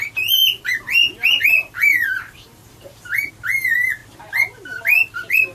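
Cockatiel whistling a run of short notes that slide up and down, in two phrases with a short pause between; a bird still learning to whistle.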